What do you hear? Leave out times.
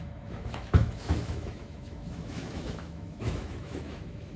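Handling noise from a canvas backpack being turned over and shown: fabric rustling with several short knocks.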